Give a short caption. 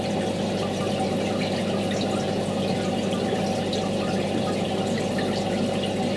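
Aquarium aeration: water bubbling and trickling over a steady low hum.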